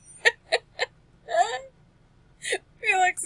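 Short, separate bursts of laughter and wordless voice sounds, with quiet gaps between them.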